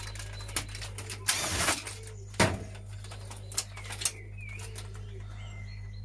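Handling a plastic CD cassette player casing and a cordless drill driver: a short rasping burst about one and a half seconds in, then a sharp knock as the drill is set down on the glass-topped table, followed by a few light clicks of plastic parts, over a steady low hum.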